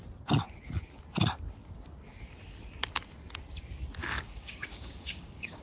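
Rhesus macaque handling and biting into Napa cabbage leaves: a few short, sharp crunching and rustling sounds, spaced irregularly, with a brief hissy leaf rustle just after the middle.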